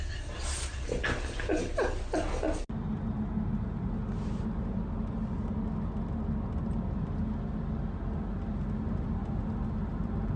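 Steady low rumble of road noise inside a moving car's cabin. It follows an abrupt cut about three seconds in; before the cut come a few short sounds that slide up and down in pitch.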